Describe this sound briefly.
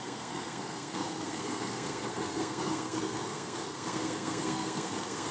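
A Claas Lexion combine harvester and an International 1255 XL tractor run side by side at close range while the combine unloads grain through its auger into the trailer.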